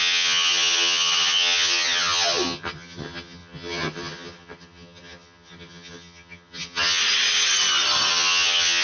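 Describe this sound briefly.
Metabo mitre saw making two cuts through a wooden strip.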